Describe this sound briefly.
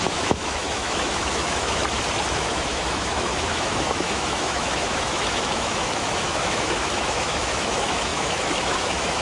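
Shallow rocky stream running fast over stones: a steady rush of water.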